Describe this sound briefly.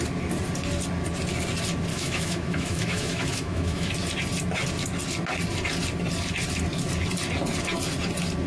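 Fresh corn kernels being crushed and rubbed by hand on a wooden plate: soft, steady mashing with a few sharp knocks against the wood, over a steady low hum.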